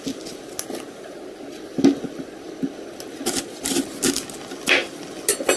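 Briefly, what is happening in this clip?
Dry, papery onion skin being peeled off by hand: scattered crackles and crinkles.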